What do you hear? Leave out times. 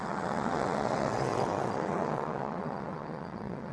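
Stainless-steel passenger carriages of a long-distance train rolling past on a curve, with steady wheel-on-rail noise.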